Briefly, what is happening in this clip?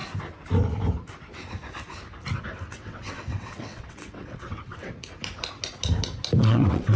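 Samoyed panting while mouthing a rope toy.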